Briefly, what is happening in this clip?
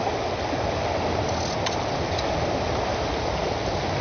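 River water running steadily over shallows and a riffle, an even rushing.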